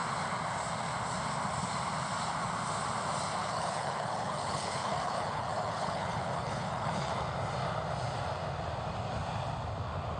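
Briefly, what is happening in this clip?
Boeing 747-400 freighter's four jet engines at takeoff thrust during the takeoff roll.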